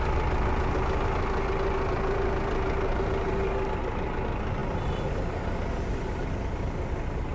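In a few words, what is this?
tractor engine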